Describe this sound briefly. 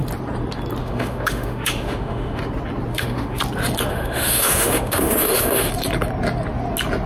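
Close-up eating sounds.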